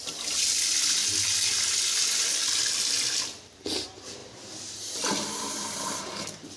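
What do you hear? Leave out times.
Water from a wall-mounted chrome mixer tap pouring into a stainless steel kitchen sink.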